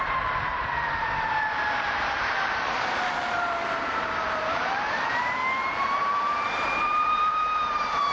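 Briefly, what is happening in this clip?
Fire engine siren wailing as the truck responds.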